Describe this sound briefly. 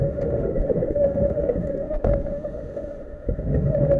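Muffled underwater sound from inside a camera housing.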